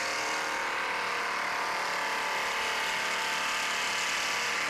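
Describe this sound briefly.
Car engine held at high revs through a long burnout, the rear tyres spinning and smoking on the pavement.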